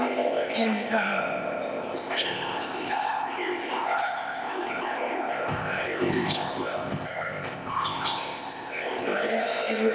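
Live basketball game sound in a large gym: players and spectators shouting and talking, echoing in the hall, with a few sharp knocks of the ball bouncing on the hardwood court.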